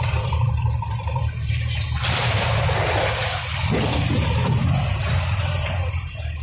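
Diesel engines of backhoe loaders running, a steady low rumble, with a brief rushing noise a little over two seconds in.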